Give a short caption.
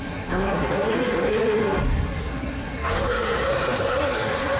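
CNC deburring and chamfering machine at work: a spindle-driven abrasive disc grinds the edges of helical gear teeth while the servo axes reposition the tool. It gives a steady motor whine over grinding noise, and the pitch and level shift several times.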